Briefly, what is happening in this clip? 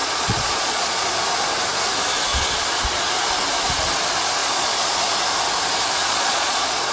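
Handheld hair dryer blowing steadily, aimed at wet hair being blow-dried.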